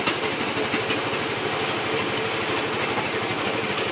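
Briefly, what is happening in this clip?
Brick-breaking machine running: a belt-driven jaw crusher powered by an 8.5 hp engine, crushing bricks into chips. It makes a steady mechanical din with continuous clatter and occasional louder knocks as pieces are broken.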